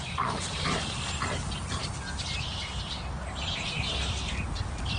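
Outdoor ambience: a steady low rumble of wind on the microphone, with faint bird chirps. Two brief dog sounds from the Great Danes come within the first second and a half.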